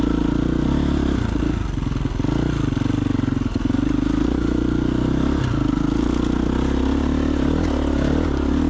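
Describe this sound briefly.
KTM 350 EXC-F single-cylinder four-stroke dirt bike with an FMF exhaust, ridden on singletrack.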